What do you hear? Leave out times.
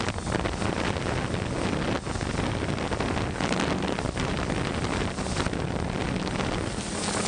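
HMF S550 hexacopter's six electric motors and propellers humming steadily, heard from the camera on board, with wind buffeting the microphone.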